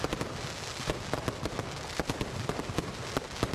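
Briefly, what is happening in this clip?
A fireworks finale barrage: a dense, unbroken string of bangs and crackling bursts going off in rapid succession.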